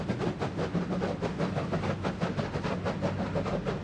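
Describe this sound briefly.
Steam locomotive working hard at the head of a heavy freight train, its exhaust beating rapidly and growing more distant, while loaded hopper wagons roll past with their wheels clicking steadily over the rails.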